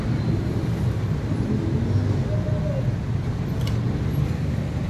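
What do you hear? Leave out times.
Steady low rumble of motorcycle and car engines running and moving about.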